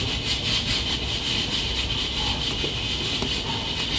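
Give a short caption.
Nigro external-lock pressure cooker hissing as steam escapes through its valve: a steady high hiss with a fast flutter, the sign that the cooker is up to pressure and cooking.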